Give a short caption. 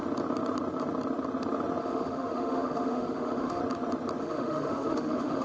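Ducati Hypermotard's L-twin engine running at a steady, moderate speed on a dirt road, its pitch drifting gently as the throttle is eased on and off. Light ticks and rattles from the rough surface run through it.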